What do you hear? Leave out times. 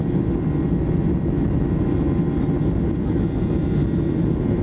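Boeing 737-800's CFM56-7B jet engines at takeoff thrust during the takeoff roll, heard from inside the cabin over the wing: a loud, steady rumble with faint high whining tones above it.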